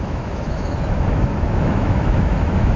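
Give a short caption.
Wind rushing over the microphone of a camera carried on a paraglider in flight: a steady, loud, low rumble of buffeting air.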